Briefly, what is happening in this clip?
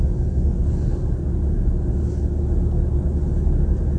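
Steady low background rumble with a faint constant hum and no speech.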